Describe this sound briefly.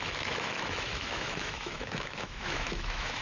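Bubble wrap crinkling and rustling as gloved hands handle and unwrap it, a continuous crackle of small clicks.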